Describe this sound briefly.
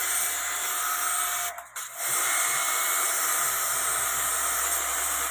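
Electric pressure washer running while its water jet sprays into a split AC indoor unit: a steady motor drone with the hiss of the spray.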